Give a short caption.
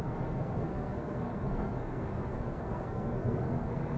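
Car driving at steady road speed, heard from inside the cabin: continuous low tyre and road rumble with a low engine hum, and a few brief knocks.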